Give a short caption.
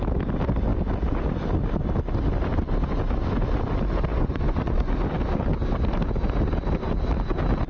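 Wind rushing over a helmet-mounted camera's microphone, mixed with motorcycle engine and road noise at highway speed.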